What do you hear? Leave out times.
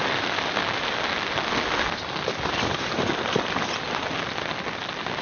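Steady rain falling, a dense even patter.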